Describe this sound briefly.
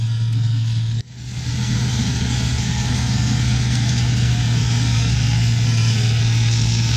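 Tractor engine and forage harvester running steadily while chopping corn silage.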